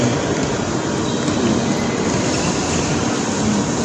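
Steady outdoor city ambience: an even hum of distant traffic with no single event standing out.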